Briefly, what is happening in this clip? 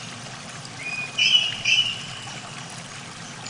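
River water trickling steadily along the bank.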